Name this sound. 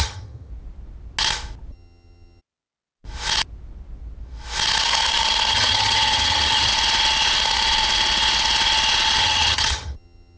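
hair clippers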